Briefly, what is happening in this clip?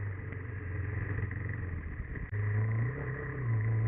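Off-road motorcycle engine running under way on a dirt trail, with tyre and wind noise; the engine note eases off a few times as the throttle is rolled back and comes on again.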